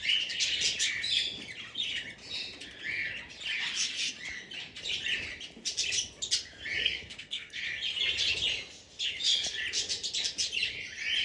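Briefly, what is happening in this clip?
A flock of budgerigars chattering and chirping in a dense, continuous warble.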